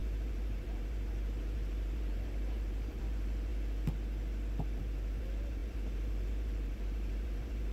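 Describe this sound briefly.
Steady low rumble, like wind on the microphone, over open-air background noise.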